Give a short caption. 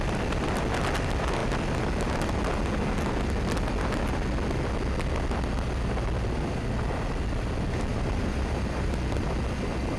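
Motorcycle engine running steadily at road speed under heavy wind rush on the microphone.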